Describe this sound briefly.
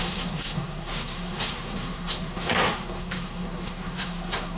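Dried red chillies crackling and rustling as they are dry-roasted on a flat iron tawa, over a steady low hum.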